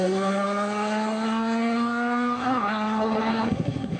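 Lada 2101 rally car's four-cylinder engine accelerating hard, its note climbing steadily in pitch, with a short break in the note near three seconds in. Just before the end the sound switches abruptly to a lower, pulsing engine note.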